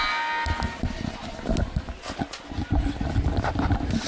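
Gymnasium background noise during a timeout: scattered thumps and knocks over a low rumble, the loudest knock a little under two seconds in. A steady tone fades out in the first second.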